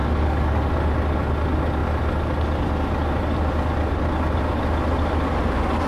highway, Traffic sound
Zoom H2n MS+XY
Linkou District, 西部濱海公路6000號